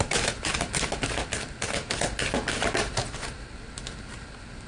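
A deck of tarot cards being shuffled in the hands: a fast, irregular run of crisp card clicks and flaps that stops about three and a half seconds in.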